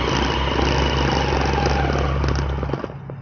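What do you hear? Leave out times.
RC rock crawler's electric motor and geared drivetrain running hard under load as the truck climbs, with tyres scrabbling and grinding on rock.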